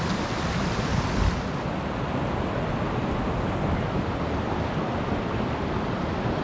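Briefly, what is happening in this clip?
Steady rush of river water flowing over rocks.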